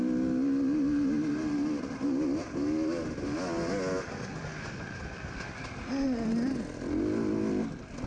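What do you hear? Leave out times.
Dirt bike engine under constant throttle changes.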